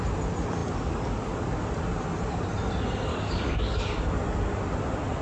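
Steady rushing outdoor noise with a low rumble throughout, and a short bird call a little past the middle.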